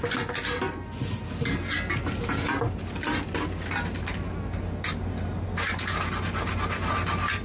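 A scriber scratching lines into a thin sheet-metal strip, drawn along a spirit level as a straightedge, with scattered clicks and clinks as the metal and tools are handled. A longer stretch of scratching comes near the end.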